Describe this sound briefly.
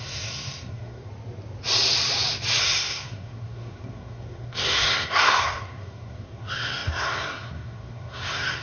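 A person breathing heavily.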